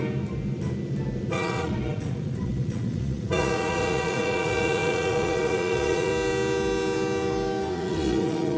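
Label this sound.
train horn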